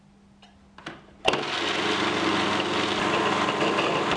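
A couple of short clicks, then a food processor's motor running steadily for about three seconds as it purées herbs, pine nuts, garlic and olive oil into pesto, cutting off shortly before the end.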